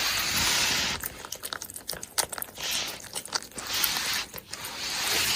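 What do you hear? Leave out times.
Persian cats eating wet meat food close to the microphone: soft wet chewing and licking with small clicks, coming in several short spells.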